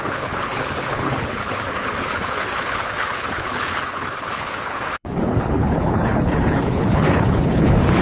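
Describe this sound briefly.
Jet ski engine running under way, its pitch shifting as the throttle changes, over water rushing past the hull and wind buffeting the microphone.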